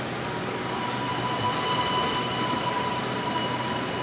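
Ride-on miniature railway train running on its track, with a thin, steady high squeal that starts about half a second in and stops near the end, over a constant hiss.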